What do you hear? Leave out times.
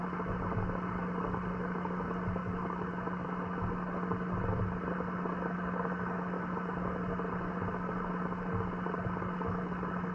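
Steady hum and hiss heard underwater in a garden pond, muffled.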